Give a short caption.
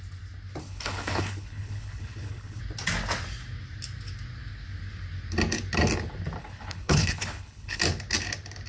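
Irregular clicks and taps of a metal tool and hands working at the mounting screw of a range outlet's metal strap.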